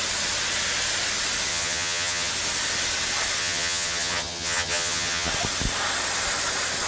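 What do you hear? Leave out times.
Paint spray gun hissing steadily as it sprays paint.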